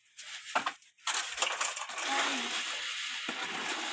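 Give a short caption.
Dry sand being poured and scraped by hand against a plastic toy dump truck.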